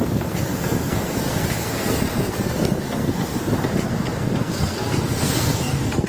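Wind rushing over the microphone of a motorcycle being ridden, mixed with engine and road noise, steady throughout.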